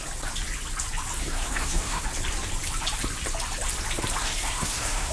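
Water dripping and trickling: a steady hiss scattered with many small irregular drips.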